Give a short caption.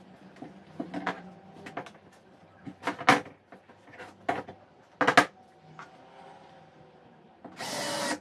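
Cordless drill-driver driving screws into the hinges of a wooden frame.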